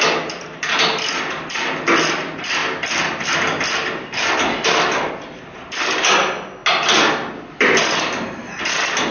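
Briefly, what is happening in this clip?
Socket ratchet clicking in repeated back-and-forth strokes as it tightens a lower control arm pivot bolt, the nut held with a wrench.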